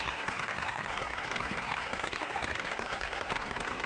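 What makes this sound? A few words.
crowd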